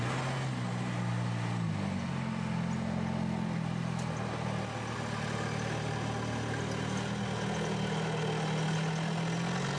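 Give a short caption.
A 2009 John Deere 5095M tractor's turbocharged four-cylinder diesel running as the tractor drives.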